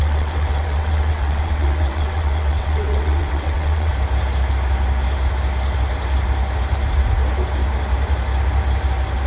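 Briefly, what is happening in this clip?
KiHa 40 diesel railcar's engine idling steadily, a deep, even low hum.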